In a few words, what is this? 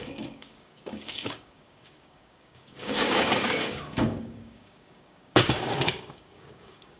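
drawer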